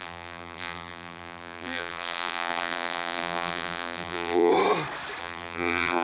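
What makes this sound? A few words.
water splash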